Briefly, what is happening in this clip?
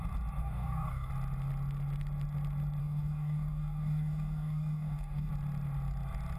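Kawasaki Ninja 250 motorcycle engine running while riding, its pitch rising and falling with the throttle, with steady wind rumble on the bike-mounted microphone.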